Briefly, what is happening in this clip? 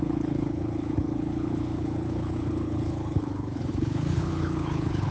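Honda 250 ATV engine running continuously, its engine speed rising and falling as it is ridden along a muddy trail.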